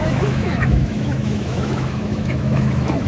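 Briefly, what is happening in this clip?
A steady low hum, like a running motor, under small waves lapping on a sandy shore, with voices in the background.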